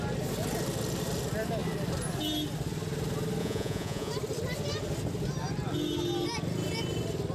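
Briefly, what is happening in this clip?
KTM RC sport bike's single-cylinder engine running at low speed in traffic, with vehicle horns honking several times.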